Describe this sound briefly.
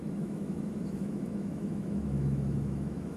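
Cabin noise inside an Embraer ERJ-145 regional jet on approach: the steady drone of its two rear-mounted turbofans and the airflow, with a constant hum.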